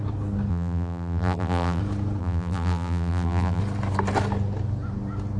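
Short bouts of scraping and clicking from hand work in a crack at the foot of a concrete foundation wall, over a steady low hum.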